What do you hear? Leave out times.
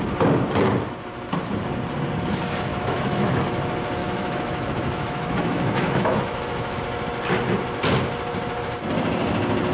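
McNeilus front-loader garbage truck idling steadily with a constant hum, while plastic trash cans are tipped into a steel commercial bin, giving about six sharp bangs and clatters as the cans knock against the bin's rim and the trash drops in.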